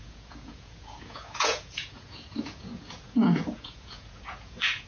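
A person eating: a few separate sharp, crisp crunches from biting and chewing food, with a short hummed voice sound about halfway through.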